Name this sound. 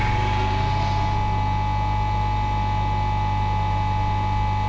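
electrical hum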